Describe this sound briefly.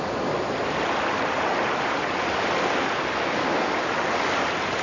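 Sea surf washing onto a beach.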